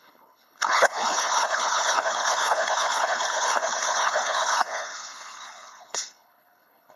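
Opel X16XEL 1.6-litre 16-valve four-cylinder engine cranked over by its starter for about four seconds during a cold compression test, then winding down, followed by a single click.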